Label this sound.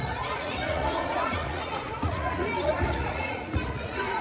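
basketball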